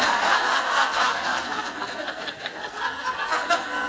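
Studio audience of women laughing together. It starts suddenly, is loudest at first and slowly dies down.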